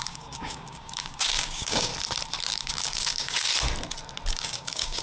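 Foil wrapper of a Pokémon Darkness Ablaze booster pack crinkling and crackling in the hands as it is torn open, in a string of sharp rustles that are busiest in the middle.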